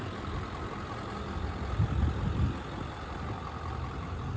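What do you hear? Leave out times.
Truck engine idling steadily.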